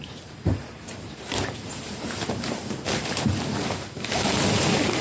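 Rustling and handling noises as small Christmas items and their packaging are handled. There are a few soft knocks, then a louder rustle about three and a half seconds in.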